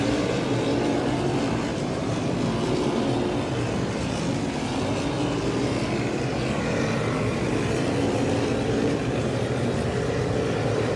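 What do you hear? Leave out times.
A field of modified race cars' V8 engines running together at speed, a steady loud drone with several engine notes rising and falling as the cars come round and pass.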